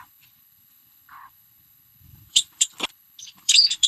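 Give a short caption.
Mouse squeaking: short high-pitched squeaks in scattered clusters of a few at a time, with silent gaps between them.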